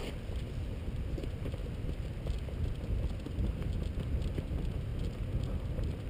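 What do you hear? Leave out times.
Fast footsteps on a gravel and grass forest road, a dense crackle of small clicks, over a low rumble of movement on the microphone.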